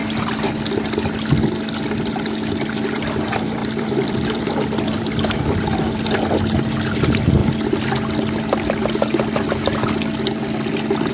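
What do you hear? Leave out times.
Water sloshing and pouring off a plastic gold pan as it is swirled and dipped in a tub of water while concentrates are panned down, with small clicks of gravel in the pan. A steady low hum runs underneath.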